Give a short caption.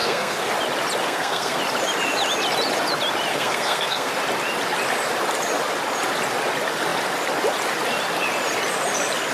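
Steady rush of running water, with many brief high bird chirps scattered over it.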